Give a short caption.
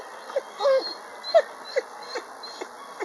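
Irish Wolfhound puppy whimpering.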